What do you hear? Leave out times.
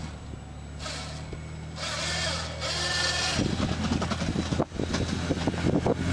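Car engine working under load as it pushes snow with a plow.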